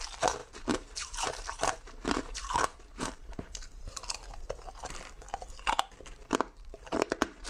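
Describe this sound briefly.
Crushed clear ice being bitten and chewed close to the microphone: a dense, irregular run of sharp, crisp crunches.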